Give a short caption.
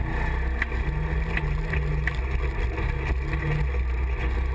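Side-by-side UTV engine running as the vehicle drives, heard from inside its open cab, a steady low drone.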